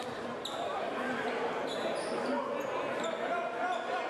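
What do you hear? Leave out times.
Basketball dribbling on a hardwood gym floor, with sneakers squeaking now and then and the steady chatter of spectators echoing around the hall.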